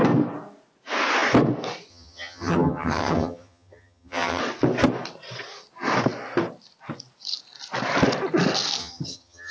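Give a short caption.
Freshly sawn pine boards being handled on a bandsaw mill's bed: repeated scraping and sliding of wood on wood, with several sharp knocks as boards are shifted and stood on edge.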